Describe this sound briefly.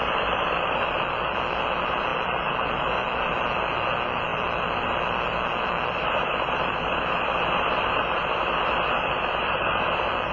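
Powerline noise received by a Kenwood TS-480 HF transceiver in AM mode on the 20-metre band (14.225 MHz).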